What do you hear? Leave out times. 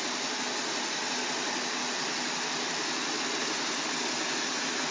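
RA-16-4 high-speed braiding machine, with others like it, running at speed: the bobbin carriers circling the deck make a dense, steady mechanical noise strong in the high pitches, with no change in speed.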